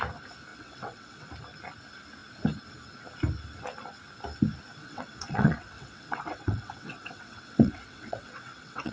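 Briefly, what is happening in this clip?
Wooden spoon stirring and mashing soft cooked apple and fruit pieces in a simmering stainless-steel pot: irregular soft knocks, scrapes and squishes of the spoon against the pot.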